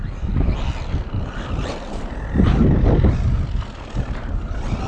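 Traxxas Maxx V2 electric RC monster truck driving on 4S: brushless motor and drivetrain whine with a lot of gear noise, under heavy wind on the microphone. It gets louder for about a second near the middle.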